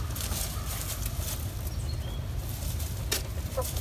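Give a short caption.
Backyard hens, Buff Orpingtons among them, clucking softly in short scattered calls while pecking at a hanging cabbage. Sharp irregular clicks of their beaks striking the leaves come through over a low steady rumble.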